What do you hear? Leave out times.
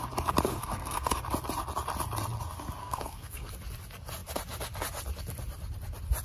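Shaving brush whipping lather in a plastic cup, a fast, dense scratchy rubbing of bristles.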